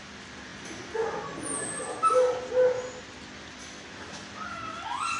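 A dog whining and yipping: a few short whines about a second in, then quicker whines that rise in pitch near the end.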